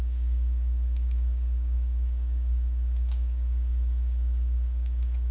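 Computer mouse clicking: three quick double clicks about two seconds apart, over a steady low electrical hum.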